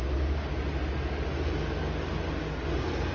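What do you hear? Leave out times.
Diesel engine of heavy earthmoving machinery running with a steady low rumble.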